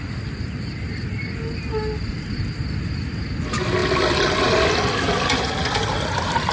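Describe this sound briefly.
Steady insect chirring, a thin high tone, over quiet outdoor background.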